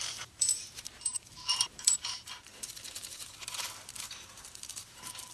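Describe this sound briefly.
Small steel nuts, washers and a wrench clinking and tapping against the alloy cylinder heads of a Vincent V-twin engine as the head nuts and brackets are fitted by hand.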